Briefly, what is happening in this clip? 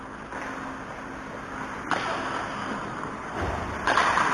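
Ice hockey skates carving and scraping on rink ice during play.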